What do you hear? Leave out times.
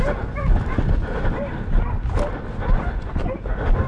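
Hunting dogs giving tongue on a hare hunt, yelping and barking over and over in quick short cries. Underneath is the scuff and rustle of footsteps through dry brush.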